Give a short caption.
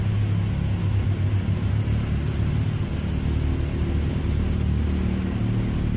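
A steady low engine rumble with a faint, even hiss above it.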